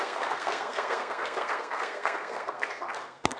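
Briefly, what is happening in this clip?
Audience applauding. The clapping is steady.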